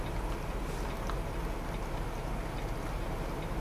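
Semi-truck diesel engine idling, heard inside the cab as a steady low rumble.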